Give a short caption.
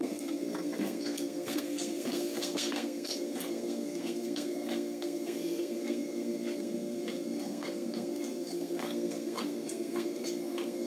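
A person chewing a mouthful of peanuts.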